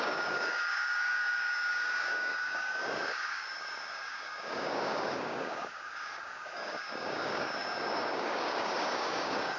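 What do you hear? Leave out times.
Wind from flight under a paraglider rushing over the microphone.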